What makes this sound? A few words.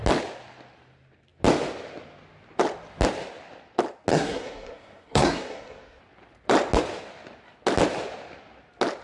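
fireworks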